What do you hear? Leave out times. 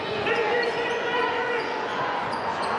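Basketball dribbled on a hardwood gym floor, with the steady overlapping chatter and calls of players and spectators filling a large hall.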